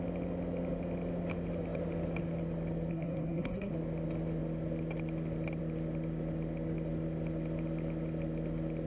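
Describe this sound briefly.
Single-engine light aircraft's engine and propeller running at low power during the landing rollout and taxi.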